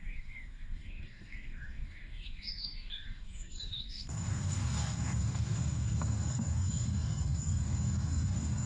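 Wavering high chirps that climb in pitch, then an abrupt change to outdoor ambience: a steady high-pitched insect drone over a low rumble, with a few faint clicks.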